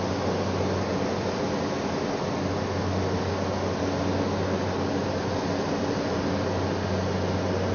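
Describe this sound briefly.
The Cessna 406's twin Pratt & Whitney PT6A turboprop engines heard from inside the cockpit: a steady low drone with propeller hum at low approach power.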